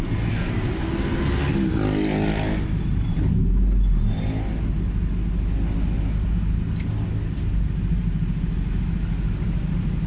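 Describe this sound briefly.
Toyota Celica ST205's turbocharged 3S-GTE inline-four, heard from inside the cabin, with its exhaust freshly repaired.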